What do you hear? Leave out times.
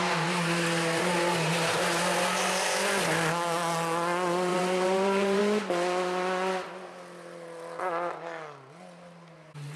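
Rally car engines revving hard through the gears, rising in pitch and dropping at each gear change.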